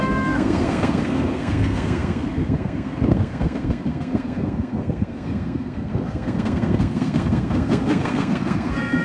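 Freight train of double-stack well cars rolling past at close range: a loud, steady rumble with clickety-clack of wheels over the rail joints. Brief high-pitched tones ring for under a second at the start and again near the end.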